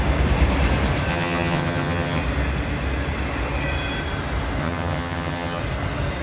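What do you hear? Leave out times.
Freight train of enclosed autorack cars rolling past: a steady rumble of steel wheels on the rails.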